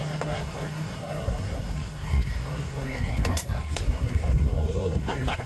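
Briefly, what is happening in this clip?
A motor vehicle's engine running steadily close by, under people talking.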